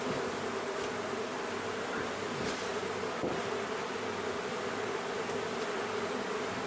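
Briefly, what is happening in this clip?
Honeybees humming steadily around an opened hive as brood frames are lifted out.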